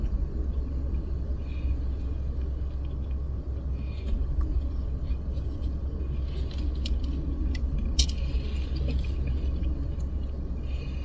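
Two people chewing and biting into fried fish sandwiches, with scattered short soft crunches and mouth clicks, over a steady low hum inside a car's cabin.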